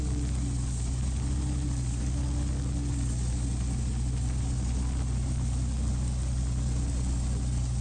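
Komatsu hydraulic excavator's diesel engine running steadily as the machine works, a constant low hum that holds the same pitch and level throughout.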